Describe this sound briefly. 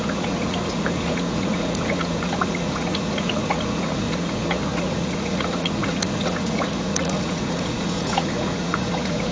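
Aquarium water trickling and bubbling steadily over a steady low hum, with many small scattered ticks and pops.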